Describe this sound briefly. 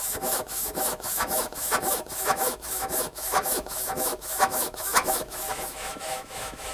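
Hand saw ripping a rough softwood plank lengthwise.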